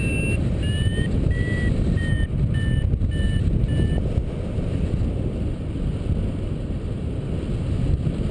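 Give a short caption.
Wind buffeting the microphone in paraglider flight, with a flight variometer beeping in short, evenly spaced pulses. Two runs of beeps.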